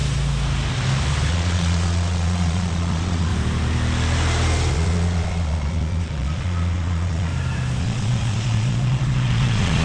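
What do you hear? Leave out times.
Side-by-side UTV engine running while driving on a trail, its note rising and falling with the throttle.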